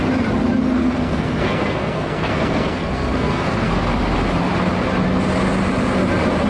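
Diesel engine of a double-decker bus running as the bus pulls away and drives past, a steady loud drone with road noise; the engine note sits lower in the second half.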